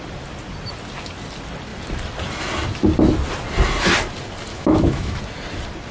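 Silicone spatula stirring flour and water into a dough in a glass bowl: soft scraping with a few knocks of the spatula against the bowl, beginning about two seconds in, the sharpest knock a little past the middle.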